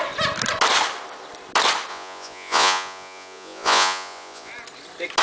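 Five pistol shots about a second apart, each a sharp crack trailing off in a short echo.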